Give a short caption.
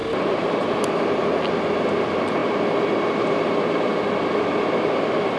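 A vehicle engine idling steadily under outdoor street noise.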